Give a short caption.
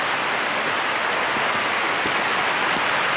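Steady rushing of flowing water, an even hiss with no rhythm or pitch.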